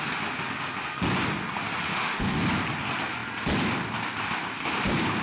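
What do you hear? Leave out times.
Firecrackers going off in a long, irregular run of sharp bangs and thuds, packed closely together over a continuous din.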